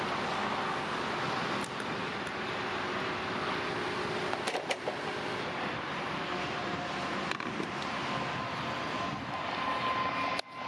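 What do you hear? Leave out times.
Steady road traffic and car engine noise, with faint steady hums and a few sharp clicks and knocks.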